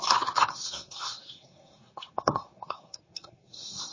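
Pages of a paperback picture book being turned by hand: a soft paper rustle in the first second or so, a few light clicks and taps around the middle, and another brief rustle near the end.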